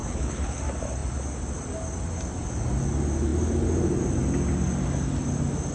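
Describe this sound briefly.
Steady high-pitched buzzing of cicadas over a low rumble.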